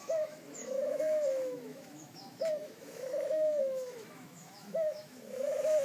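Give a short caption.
A dove cooing over and over: a short note.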